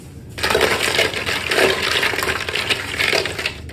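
Hollow plastic ball-pit balls clattering into a porcelain toilet bowl and against one another: a dense rattle of many small hits that starts about half a second in and lasts about three seconds.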